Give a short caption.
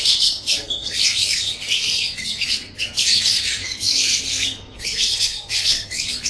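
Lovebird 'ngekek': a long, almost unbroken run of rapid high-pitched chattering, with a few short pauses.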